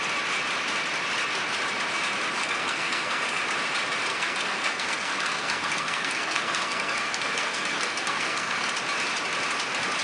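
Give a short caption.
Many power looms running at once in a loom shed: a loud, dense, steady clatter of rapid beats, with a faint steady whine through it.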